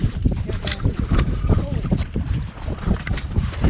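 Wind buffeting the microphone and water sloshing against a small boat's hull, with scattered knocks and clatter from the deck.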